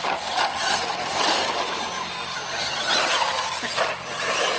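A 1/10-scale electric RC monster truck revving. Its motor and gears whine up and down in surges while its tyres scrabble on loose dirt, with two sharp knocks as it lands and tumbles.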